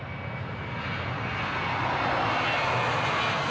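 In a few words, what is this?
jet engine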